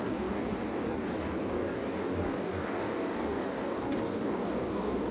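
Loud, steady noise of road traffic picked up by a street surveillance camera's microphone; it cuts off suddenly at the end.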